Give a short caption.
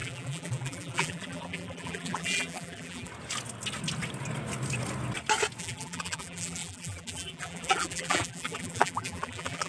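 Tap water running and splashing onto stainless steel bowls as they are rinsed by hand.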